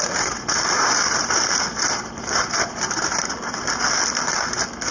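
Aluminium foil crinkling and crackling as it is pulled open from around a smoked brisket, in irregular rustles, loudest about a second in.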